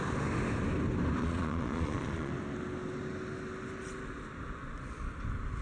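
A car passing on a road, its noise swelling to a peak about a second in and then slowly fading, with a few low thumps near the end.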